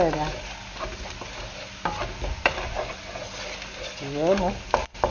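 Minced garlic and onion sizzling in hot oil in a nonstick pan, stirred with a wooden spatula that scrapes and knocks against the pan a few times.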